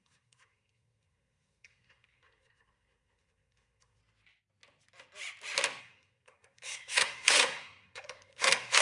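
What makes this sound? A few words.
impact driver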